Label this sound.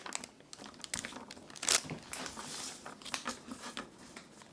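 plastic bag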